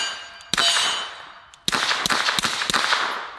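Staccato P 2011 pistol fired suppressed in a quick string of about seven shots. Each sharp report is followed by a ringing metallic clang that dies away over a second or so, typical of hits on a steel target.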